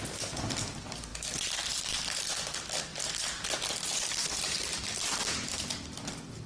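A trading card pack wrapper being torn open and crumpled by hand, in a burst of crackling that lasts a few seconds and dies away near the end.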